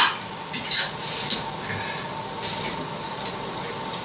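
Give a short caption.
Metal fork clinking and scraping on a plate as a piece of food is cut and picked up. There are a handful of short, sharp clinks.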